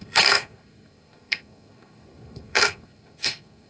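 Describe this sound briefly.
Small plastic LEGO pieces clicking and clattering on a tabletop as they are picked from loose piles and pressed together, in scattered sharp clicks, with short stretches of paper rustling in between.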